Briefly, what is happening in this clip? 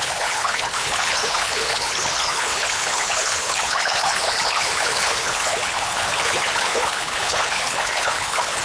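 Fast-flowing river rushing over rocks in rapids: a steady, full hiss of churning water with fine crackle, even in level throughout.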